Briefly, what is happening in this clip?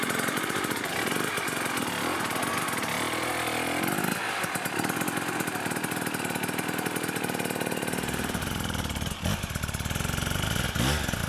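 KTM enduro motorcycle engines revving hard in repeated bursts, the pitch climbing and dropping again and again as the bikes are forced up a steep, muddy slope.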